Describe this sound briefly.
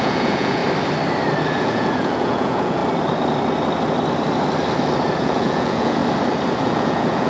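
Caterpillar D8N crawler dozer working steadily under load while pushing brush: a steady diesel engine and track noise, with a faint high whine that drifts a little up and down in pitch.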